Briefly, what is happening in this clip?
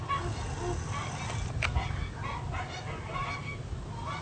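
A flock of hens clucking.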